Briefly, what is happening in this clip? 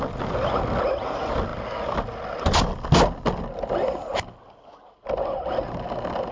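RC car driving hard over packed snow and gravel, heard from on board: a continuous rushing of the tyres and drivetrain, broken by several sharp knocks from bumps and landings.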